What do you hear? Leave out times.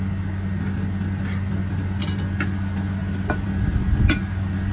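Spoon and fork clicking against a plate a few times during eating.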